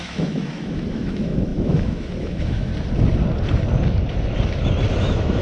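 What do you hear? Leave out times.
Wind rushing over an action camera's microphone while skiing downhill, mixed with the hiss and scrape of skis sliding on snow.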